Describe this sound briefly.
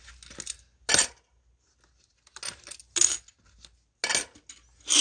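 Korean 500-won coins clinking against one another and on a paper-covered table as a gloved hand picks them up, stacks and sorts them.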